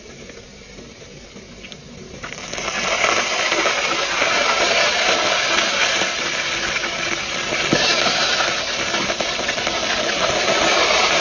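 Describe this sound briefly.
A pot of matoke cooking.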